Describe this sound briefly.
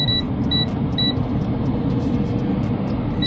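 Air fryer's touch panel beeping with each button press as the timer is set.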